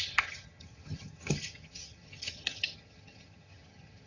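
Paper pages of a handmade book being handled, with a few sharp clicks and soft thumps in the first three seconds, then quieter.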